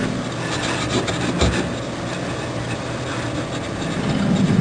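Soft cloth rubbed by hand with chrome polish paste over a chrome motorcycle exhaust pipe, a faint scrubbing to lift rust off the chrome.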